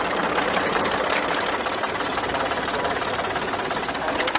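Early Caterpillar crawler tractor's engine running as the tractor drives slowly past, a steady, rapid mechanical beat.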